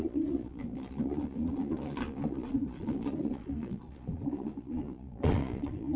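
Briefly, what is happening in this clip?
Racing pigeons cooing in a loft, a continuous wavering murmur.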